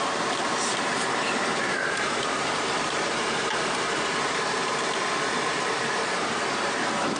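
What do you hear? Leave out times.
Steady engine, tyre and wind noise inside a classic car's cabin while it drives.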